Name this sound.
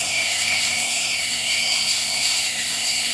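angle grinder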